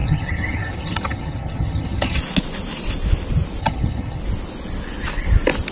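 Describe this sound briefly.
Steady chorus of insects trilling in high, unbroken bands.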